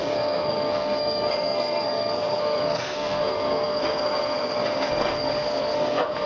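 Drilling spindle of a Behringer-Vernet HBP 530/1104G portal drilling machine boring into a rectangular steel tube: a steady mechanical whine made of several constant tones, with a few sharp clicks.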